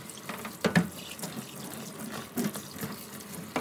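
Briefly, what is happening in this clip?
Sponge scrubbing a stainless steel sink, with scattered knocks and taps against the metal.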